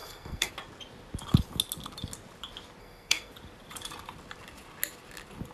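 Scattered light clicks and taps of hands handling a mousetrap car's plastic CD wheel and wooden frame, working a wobbly wheel straight on its axle.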